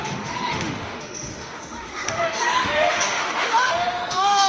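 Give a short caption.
Basketball dribbled on a hardwood gym floor during play, with repeated bounces, sneaker squeaks and voices calling out across the court.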